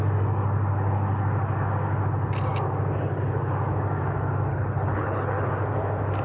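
Diesel freight locomotives running under power, a steady low engine drone with the rumble of the train.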